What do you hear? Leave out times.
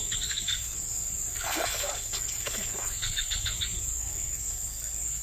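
Insect chirping in three short trains of rapid pulses over a steady high-pitched whine and a low steady rumble.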